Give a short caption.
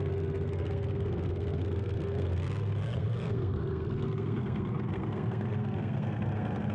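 Demolition derby car engine running loudly as the car drives slowly past.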